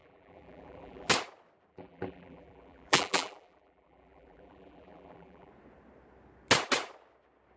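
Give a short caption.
Celebratory gunfire from pistols.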